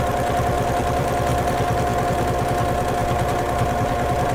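Domestic sewing machine stitching at a steady fast speed while free-motion quilting: a rapid, even needle clatter over a steady motor whine.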